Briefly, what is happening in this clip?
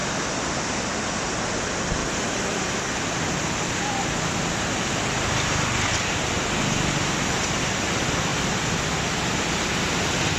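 Steady rushing noise of the Godavari River in flood, its fast muddy current swirling past the bridge piers.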